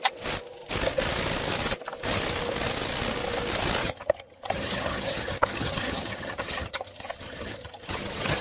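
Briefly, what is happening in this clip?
Sanding sponge scrubbing rust off a steel double-bit axe head by hand, in quick back-and-forth strokes.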